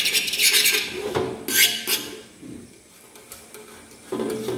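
Rapid patting of soft semolina dough onto a hot upturned copper pan while a dioul pastry sheet is being laid down. The patting stops about a second in, and a short, sharp scrape of a knife against the pan's rim follows about two seconds in.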